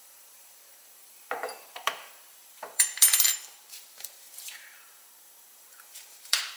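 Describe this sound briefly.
Metal spoon scraping and clinking against a ceramic plate of fried rice.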